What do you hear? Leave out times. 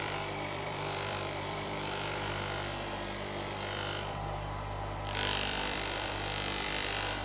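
Electric motor running with a steady hum while an aluminium Honda CBR650 rear footrest is pressed against the buffing wheel on its shaft, giving a rough hissing scrape.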